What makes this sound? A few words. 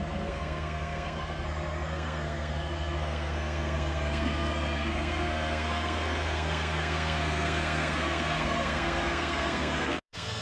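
truck engine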